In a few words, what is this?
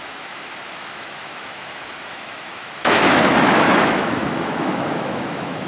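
rifle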